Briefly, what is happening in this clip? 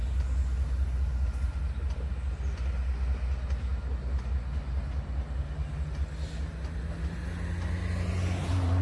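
Two diesel-electric freight locomotives pass with their engines running.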